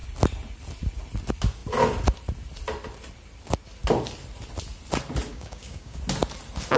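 High-heeled shoes stepping on wooden stairs: a string of sharp heel clicks at an uneven pace, about one or two a second, a few with a short scuff.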